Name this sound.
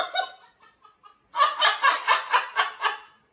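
macaw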